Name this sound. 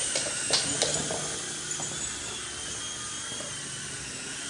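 RC helicopter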